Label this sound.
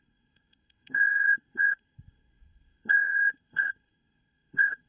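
duck call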